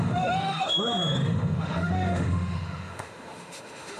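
A man's voice calling out in drawn-out tones for the first two and a half seconds, with a short high whistle about a second in. It then drops to quieter crowd murmur with two sharp knocks near the end, volleyball hits as a rally gets under way.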